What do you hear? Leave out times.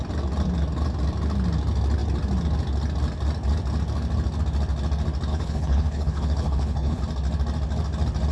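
A drag car's engine idling with a few short throttle blips.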